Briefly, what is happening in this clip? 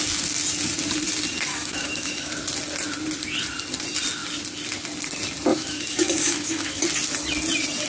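Pieces of semolina-and-milk cake sizzling as they shallow-fry in ghee in an aluminium kadai, a steady hiss with a few sharp clicks scattered through it.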